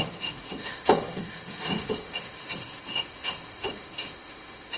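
Brake rotor being turned by hand on the wheel hub to line up its screw holes: metal scraping with a few sharp clinks, the loudest near the start and about a second in.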